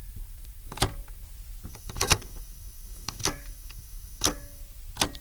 Sound effects > Vehicles
Ford 115 T350 - AC knob rotating
Tascam, A2WS, SM57, T350, FR-AV2, Vehicle, Single-mic-mono, Ford, Van, August, 2003, France, 2025, Mono, 2003-model, Old, Ford-Transit, 115